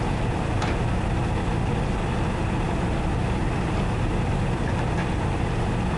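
Steady low rumble of background noise, with a faint click about half a second in.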